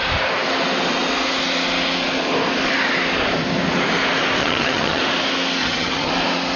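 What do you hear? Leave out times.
Powerworks 1700 PSI electric pressure washer running: a steady hiss of the water jet spraying against vinyl siding over the steady hum of its electric pump motor.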